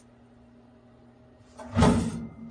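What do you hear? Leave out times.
A pizza is slid onto the wire rack of a NUWAVE air fryer oven, with a soft scrape and a couple of light clicks.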